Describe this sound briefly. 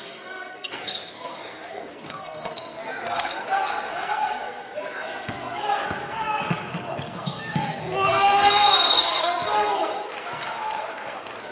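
Indoor basketball game in a gym hall: players' and spectators' voices echoing, with a ball bouncing on the hardwood.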